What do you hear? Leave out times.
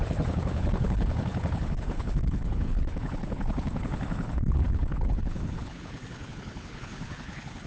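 CH-47 Chinook tandem-rotor helicopter running.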